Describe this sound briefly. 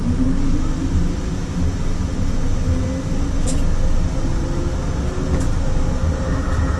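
SL95 tram running on its rails with a steady low rumble.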